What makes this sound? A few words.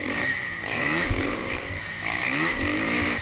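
dirt bike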